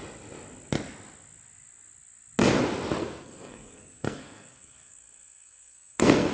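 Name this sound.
firework cake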